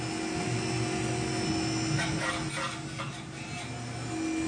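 Tormach PCNC 1100 CNC mill drilling holes in an orange handle blank: a steady spindle whine under the noise of the drill cutting. It cuts off suddenly near the end.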